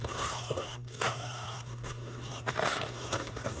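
Clear plastic zip-top bag crinkling and rustling irregularly in the hands as the foam squishy toy sealed inside it is squeezed and handled.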